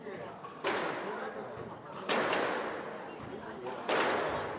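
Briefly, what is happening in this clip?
Squash ball being struck by rackets and hitting the court walls during a rally.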